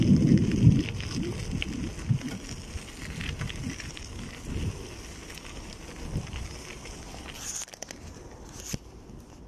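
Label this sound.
bicycle tyres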